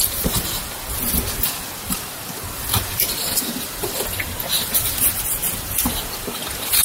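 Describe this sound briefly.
Rough Rider pocket knife blade cutting small notches into a pine carving.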